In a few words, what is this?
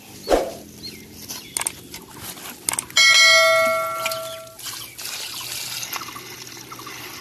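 pouring water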